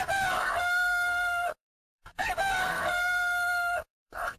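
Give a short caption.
Rooster crowing over and over: two quieter crows.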